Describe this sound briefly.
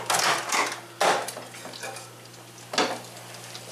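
A countertop microwave oven: clicks and knocks as the door is shut and the keypad pressed.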